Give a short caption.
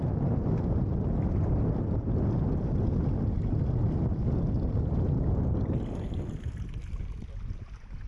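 Wind buffeting the microphone over the sound of sea water.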